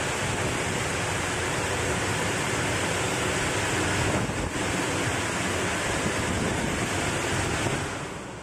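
Cleanroom air shower blowing: its fans drive jets of air through the nozzles in a loud, steady rush. The rush dies away over the last second or so.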